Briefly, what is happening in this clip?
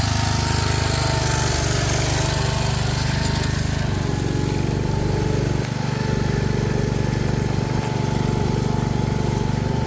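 Small garden tractor engines running hard as the tractors churn through deep mud.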